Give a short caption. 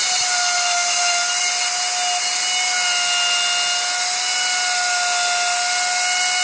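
Electric plunge router running at a steady high-pitched whine while its straight bit cuts a rectangular mortise into a wooden board.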